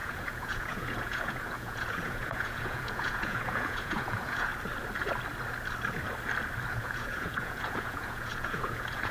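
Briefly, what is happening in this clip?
Kayak paddle blades dipping and pulling through calm river water, faint stroke after stroke of small splashes and drips over a steady soft hiss.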